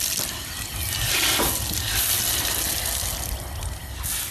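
Water running from a garden hose onto soil, a hissing spray.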